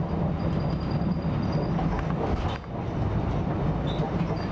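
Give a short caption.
Cabin noise inside a moving electric commuter train at speed: a steady rumble of wheels on the rails with a low hum.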